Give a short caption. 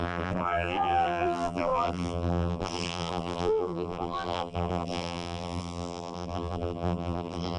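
Roller coaster ride heard from on board: steady wind and track rumble, with riders' voices yelping and calling out over it several times.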